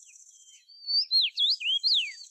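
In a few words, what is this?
songbird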